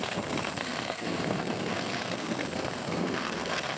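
Aerial fireworks bursting in a rapid barrage, many shells overlapping into a continuous dense run of bangs and crackling.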